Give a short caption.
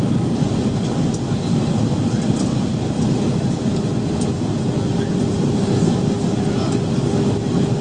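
Steady cabin drone of an Airbus A320-232 airliner in descent, heard from a window seat behind the wing: engine noise and rushing airflow.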